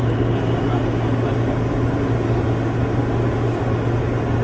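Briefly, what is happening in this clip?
A steady low hum under an even hiss, holding level throughout with no distinct knocks or calls.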